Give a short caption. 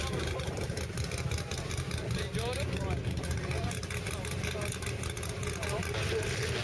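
Baja trophy truck's engine idling with a steady low rumble while the truck rolls slowly.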